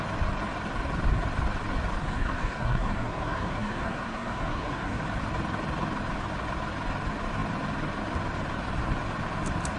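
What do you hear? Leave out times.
Steady low rumbling background noise with a faint hum and no speech.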